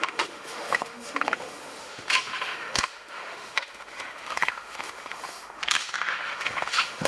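Hockey sticks striking pucks and skate blades scraping the ice in a string of sharp knocks, with one loud crack of a shot about three seconds in.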